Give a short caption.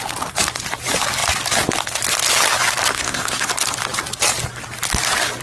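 Red foam-bead slime (floam) squeezed and kneaded by hand, the beads crackling and popping in crunchy clicks.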